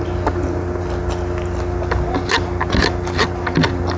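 Close-miked hand-eating sounds: quiet chewing, then a handful of sharp clicks and taps in the second half, the loudest near the end, as fingers gather rice and food from a metal tray. A steady low hum runs underneath.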